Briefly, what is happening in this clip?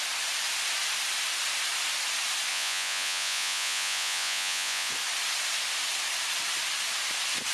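Waterfall cascading over rock slabs: a steady, close rush of falling water.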